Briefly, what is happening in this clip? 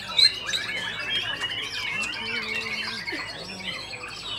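White-rumped shamas (murai batu) singing, many birds at once in a dense, overlapping tangle of rapid whistles and chirps.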